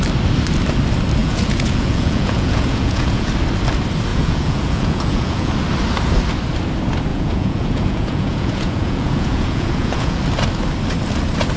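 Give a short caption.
Steady low rumble of wind buffeting the microphone, mixed with surf breaking, with a few faint clicks of handling.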